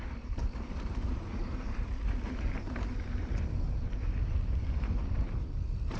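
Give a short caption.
Wind rushing over the microphone, with the rattle and knocks of a mountain e-bike descending a rough, broken trail at speed.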